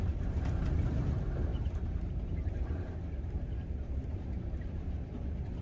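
Low, steady rumble of street traffic, with buses and cars running close by.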